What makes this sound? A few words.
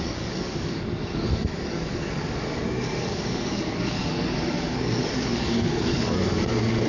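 room ambience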